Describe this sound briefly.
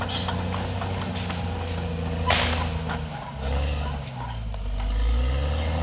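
CAT D6R XL bulldozer's diesel engine running steadily.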